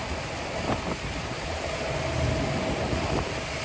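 Wind buffeting the microphone on the open deck of a moving lake passenger boat, a low rumble over the boat's steady engine hum.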